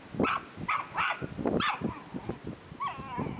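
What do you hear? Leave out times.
Peruvian Inca Orchid dog yipping.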